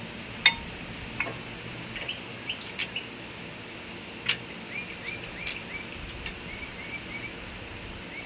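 Light metallic clicks and clinks as a brake caliper is worked into place over new pads and rotor, one with a short ring, scattered over the first six seconds. A small bird chirps repeatedly in the background through the second half.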